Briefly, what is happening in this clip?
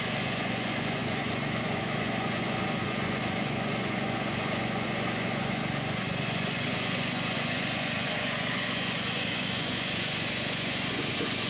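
Murray 12 hp riding lawn mower running steadily under load while mowing tall grass, its engine and cutting deck sounding at an even level.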